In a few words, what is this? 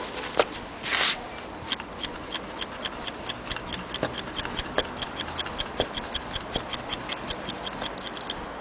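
sewing machine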